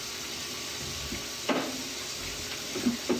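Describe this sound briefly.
Dishes and utensils clinking and clattering in a kitchen, in scattered short knocks over a steady hiss.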